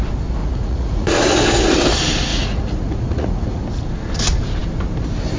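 Cardboard model-kit box brought down and slid onto a leather desk mat: a sudden scraping rush about half a second in that fades over a second and a half, then a light tap a few seconds later, over a low steady room hum.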